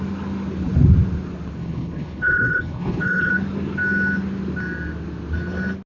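Wheel loader's reversing alarm beeping five times at one pitch, about one beep a second starting near two and a half seconds in, as the loader backs away from the dump truck, over the steady hum of its diesel engine. A brief burst of noise at the very start is the loudest moment.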